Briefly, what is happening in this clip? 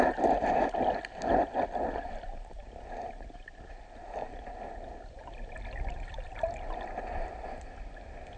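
River current rushing and gurgling, heard from a camera held under the water.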